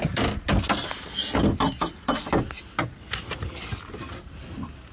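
A quick series of knocks and clunks on an aluminium dinghy as a long aluminium boat hook pole is worked to snag a crab pot rope. They come thickest over the first three seconds, then thin out.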